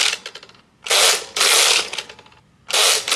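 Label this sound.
toy gear mechanism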